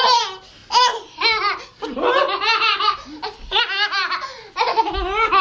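A toddler laughing hard in a long run of high-pitched bursts, delighted at being tipped about on an adult's shoulders.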